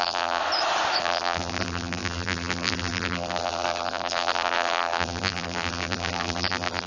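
Live basketball game sound: a ball bouncing on the court over steady crowd noise in the arena, with a few short high squeaks.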